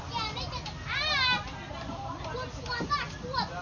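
High-pitched children's voices chattering and calling out, over a steady low rumble.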